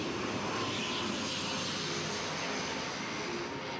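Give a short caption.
Jet airliner engines passing close by, a steady loud rushing noise.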